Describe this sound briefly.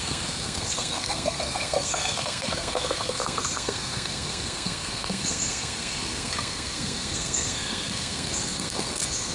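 Water poured from a 16-ounce plastic water bottle into an 18-ounce metal camp cup, a faint trickling pour.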